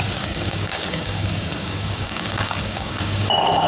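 Puffed rice poured from a bowl into a hot, oiled frying pan of egg, onion and green chilli: a rustling pour with sizzling and crackling, loudest at first and settling to a quieter crackle. A short, louder clatter with a brief ring comes near the end.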